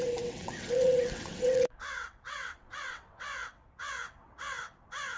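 A dove cooing: three low coos, the first the longest. About one and a half seconds in they give way to a raven calling: seven harsh caws in an even series, about two a second.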